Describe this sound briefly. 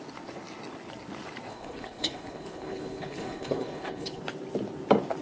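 Scattered clinks and taps of cutlery and dishes as people eat, over a steady background hiss.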